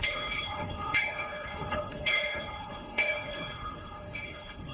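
The bell on the Denver & Rio Grande Western C-19 steam locomotive No. 340 ringing as it rolls by, about one stroke a second, four strong strokes then weaker ones, over the low rumble of the moving train.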